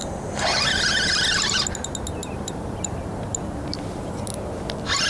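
Daiwa Fuego LT spinning reel working against a freshly hooked fish: two bursts of whirring, one of just over a second starting about half a second in and a shorter one near the end, with scattered light ticks in between.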